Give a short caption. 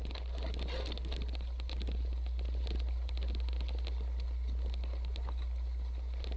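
Motobecane Fantom Cross cyclocross bike riding over a rocky dirt trail: irregular clicks and crackle of the tyres on gravel and small rattles from the bike, over a steady low rumble.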